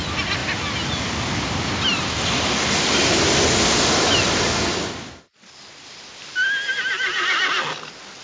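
Heavy surf breaking on rocks, with wind, cutting off about five and a half seconds in; then a horse whinnies once, a wavering call lasting about a second and a half.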